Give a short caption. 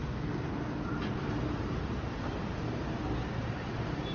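Diesel engine of a Hydra mobile crane running steadily under load while it hoists an excavator: a continuous low rumble with a faint steady hum coming and going.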